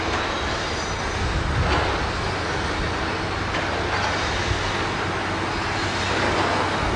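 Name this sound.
vehicle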